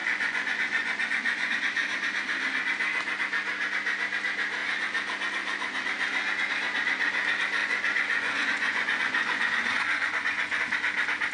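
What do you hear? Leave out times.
HO scale model steam locomotive and passenger coaches running on the layout's track: a steady whirring and rolling rattle of the small motor and wheels on the rails, with a faint steady hum underneath.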